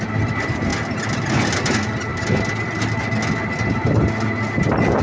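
Riding in a small open vehicle: steady engine and road noise with a thin, steady high whine, and a few louder rattling knocks about four and five seconds in.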